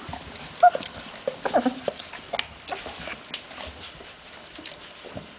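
Hungarian vizsla puppies whimpering and squeaking while nursing, with small clicks from suckling. A few short squeaks come about a half to one and a half seconds in, then it grows quieter.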